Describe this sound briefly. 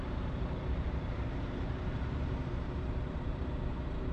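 A steady mechanical drone of running machinery.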